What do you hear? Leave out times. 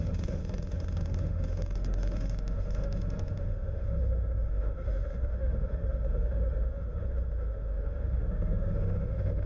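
Piper PA-19's piston engine and propeller running steadily as the aircraft taxis, heard from inside the cockpit with a little rattling.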